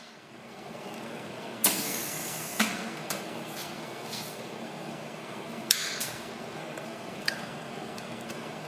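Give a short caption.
Wire-feed welder laying short welds on steel box tubing.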